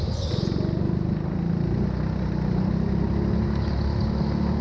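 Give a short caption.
Go-kart heard from the driver's seat at racing speed: a steady low rumble of the kart running over the track, with brief high tyre squeals several times as it slides through corners.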